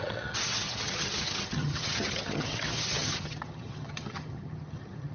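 Close rustling and crinkling handling noise starting just under half a second in and lasting about three seconds, with a few clicks and a soft thump partway through.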